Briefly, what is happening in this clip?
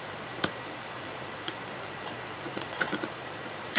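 Small plastic clicks and scrapes from the scissor retainer clips of an HP Mini 5101 laptop key being worked with a small tool and the keycap being handled: scattered single clicks with short scratching stretches.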